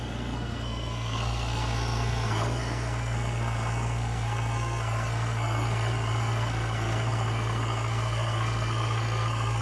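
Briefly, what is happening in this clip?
Heavy diesel engines of a backhoe loader and tractor running steadily at one speed.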